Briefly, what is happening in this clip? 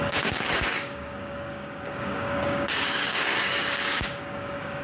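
Gasless flux-core MIG welding of thin hollow steel with 0.8 mm flux-core wire.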